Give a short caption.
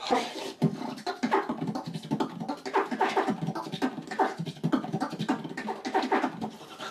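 Solo human beatboxing: a fast, dense run of mouth-made percussion (kicks, snares and clicks) with pitched vocal tones woven through.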